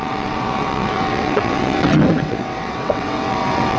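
Outdoor air-conditioner condenser units running: a steady mechanical hum of several held tones, with a few light ticks and a short louder noise about two seconds in.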